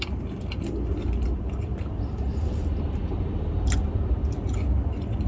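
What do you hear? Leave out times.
A person chewing and eating takeout food, with scattered small clicks and ticks from the food container and utensil, over a steady low hum.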